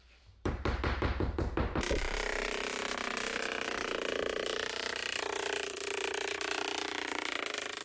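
Rubber mallet tapping down the edges of a freshly glued Formica laminate countertop, setting the contact cement along the overhang. A quick run of taps, about eight a second, starts about half a second in and runs together into a dense continuous rattle. It drops out briefly near the end, then starts again.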